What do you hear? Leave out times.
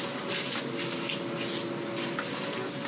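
Rustling and soft handling noises close to the microphone, over a faint steady hum.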